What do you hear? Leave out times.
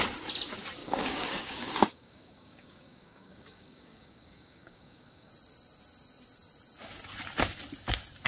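Steady high-pitched chorus of insects.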